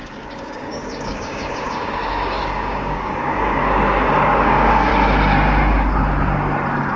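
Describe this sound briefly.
Birds singing and chirping, with short repeated trills and scattered calls throughout.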